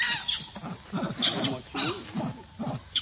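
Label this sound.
monkey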